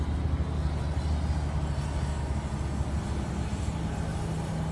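Steady low engine rumble with a constant deep hum, no single event standing out.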